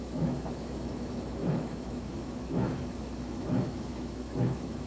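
Steam locomotive working hard, heard in the cab at the firebox doors: a steady roar and hiss of the fire and steam, with a heavier pulse about once a second.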